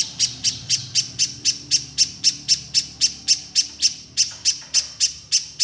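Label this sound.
spiderhunter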